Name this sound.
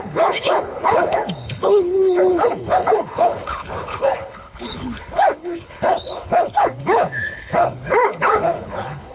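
dog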